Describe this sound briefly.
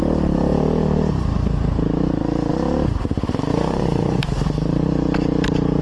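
Dirt bike engine under way on a sandy trail, its pitch rising and falling constantly as the throttle is worked.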